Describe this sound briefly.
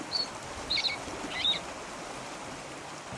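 Steady rush of open tidal-flat background with short high gull calls.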